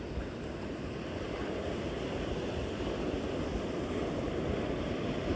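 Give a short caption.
Ocean surf washing onto a sandy beach.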